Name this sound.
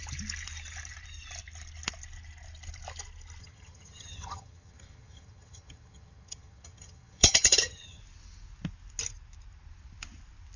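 pouring water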